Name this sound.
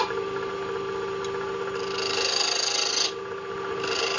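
wood lathe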